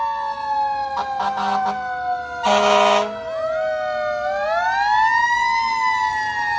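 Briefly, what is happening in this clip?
Several emergency-vehicle sirens wailing at once from a passing fire engine and police vehicle, their pitches slowly rising and falling past one another.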